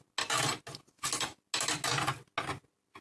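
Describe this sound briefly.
Small flat wrench working the internal mounting nut of a lever switch against the metal chassis and front panel of a Hammarlund HQ-100 receiver.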